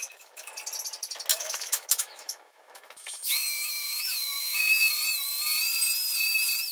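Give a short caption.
Angle grinder cutting into steel in several runs, its whine dipping and rising as it is pressed on and eased off.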